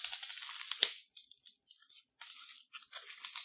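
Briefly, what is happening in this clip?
Bead-filled crunchy slime being squeezed and kneaded by hand, giving an irregular string of short crunches and crackles.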